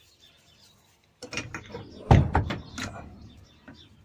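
Small metal lathe parts being handled and fitted by hand: a short run of metallic clicks and knocks starting about one and a half seconds in, the loudest clunk a little past two seconds.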